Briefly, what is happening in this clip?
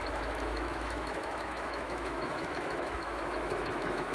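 Gauge 1 live-steam model of a J65 tank engine running with a train: a steady hiss with a fast, even ticking over it.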